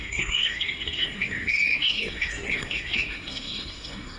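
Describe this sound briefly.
Wild birds singing in woodland.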